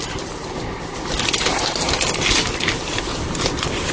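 Clear plastic packaging being rummaged and handled, with scattered crinkles and light taps starting about a second in, over a low steady background rumble.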